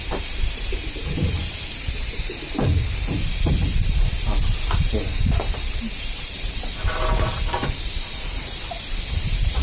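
Soft wooden knocks and shuffles as planks are handled and set down on a timber floor frame, over an insect chirping in short high trills about once a second.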